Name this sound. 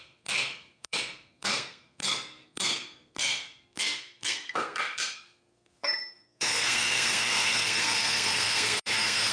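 hammer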